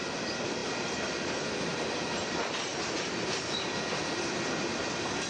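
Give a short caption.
Union Pacific freight train's covered hopper cars rolling past, a loud, steady noise of steel wheels on the rails with thin, steady, high wheel squeal.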